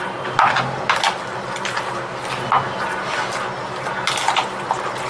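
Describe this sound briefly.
Metal spoon mixing raw chicken pieces in a spice and yogurt marinade in a bowl, with irregular clinks and knocks against the bowl.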